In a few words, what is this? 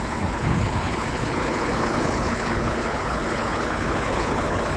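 truck engine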